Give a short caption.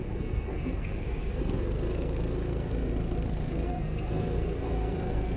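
A go-kart driven hard around a track, heard onboard. Its motor note climbs on the straights and drops into the corners, over a steady low rumble.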